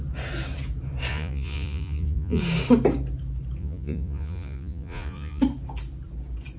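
Slurping and chewing of ramen noodles eaten from a fork, several short wet slurps with the loudest about three seconds in, over a steady low hum.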